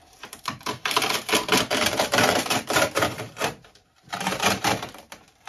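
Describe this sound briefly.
Foam insulation being pried and torn off the inside of a fibreglass sailboat hull by hand: dense crackling and crunching in two long stretches.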